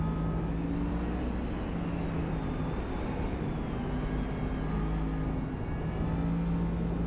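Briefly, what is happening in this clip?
Motorcycle engine running under way.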